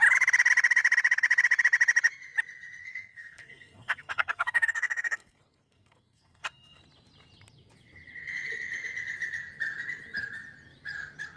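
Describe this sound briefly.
White-crested laughingthrush giving loud, rapid chattering calls in bouts.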